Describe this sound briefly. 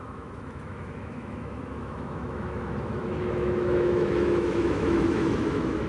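Road traffic on a highway.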